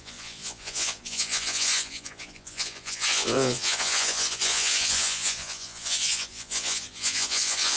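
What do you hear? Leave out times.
Foil wrappers of 2017-18 Donruss basketball card packs being torn open and crinkled by hand, in repeated irregular bursts of rustling.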